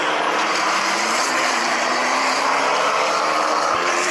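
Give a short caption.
Formula 4 single-seater race car engines running at speed on a soaked track, the pitch rising and falling with throttle and gear changes, over a steady hiss of rain and tyre spray. The sound changes abruptly several times.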